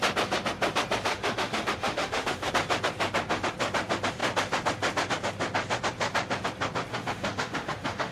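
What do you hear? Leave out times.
Train running, with a fast, even clatter of beats over a steady low rumble.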